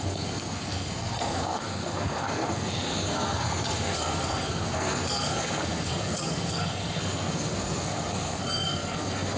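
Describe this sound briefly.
Felled banana tree trunks dragged along a village path by an elephant, making a continuous rough scraping and rumbling that swells and eases.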